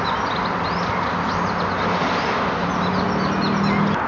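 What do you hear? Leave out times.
Small birds singing in quick, repeated chirps over a steady rushing background noise.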